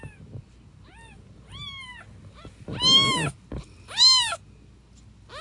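A newborn kitten mewing repeatedly: short, high-pitched calls that rise and fall in pitch. Three are faint, then three louder ones come about a second apart in the second half.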